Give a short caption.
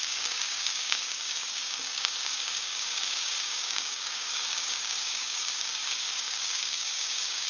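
Pork chops sizzling as they sear in hot oil in a frying pan.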